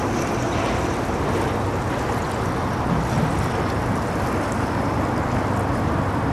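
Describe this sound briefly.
Steady low rumble of road traffic, cars and trucks crossing a bridge, blended with the wash of moving river water.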